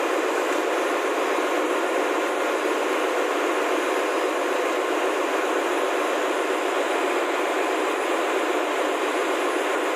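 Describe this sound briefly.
Steady engine-room machinery noise from a ship's engine room: a constant, even roar with no rhythm and no distinct knocks.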